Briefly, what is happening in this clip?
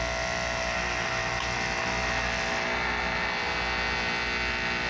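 Solenoid vibrator of an American Flyer 771 cattle farm accessory buzzing steadily, shaking the toy cattle along the platform and up the ramp into the stock car, with a few short sharp clacks and rattles.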